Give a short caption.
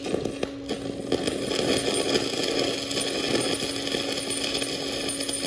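Shielded metal arc welding with a 1/8-inch Lincoln 5P 6010 electrode. A few sharp ticks come first.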